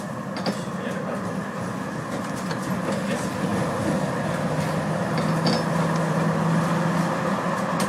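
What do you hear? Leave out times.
Running noise of a Type E1 tram heard from inside the driver's cab: a steady low hum with the rumble of wheels on rails, growing gradually louder.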